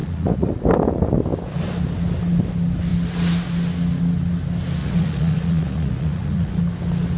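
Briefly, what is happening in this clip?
Ferry's engines droning steadily in a low hum, under the rush of water churned along the hull. Wind buffets the microphone in gusts.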